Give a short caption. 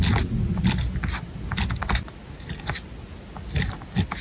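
Gel pen writing on lined paper, heard close up.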